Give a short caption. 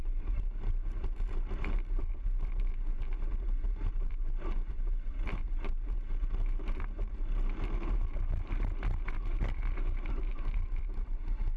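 BMW R 1200 GS motorcycle riding along, its flat-twin boxer engine running under a steady rush of road and wind noise, with a few sharp knocks.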